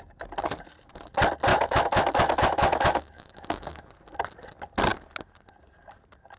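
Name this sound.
airsoft gun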